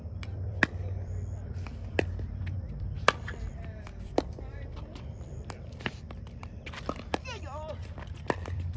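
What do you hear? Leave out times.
Pickleball paddles striking the plastic ball and the ball bouncing on the hard court: sharp pops at irregular intervals, a couple of dozen across the stretch, with faint talk in between.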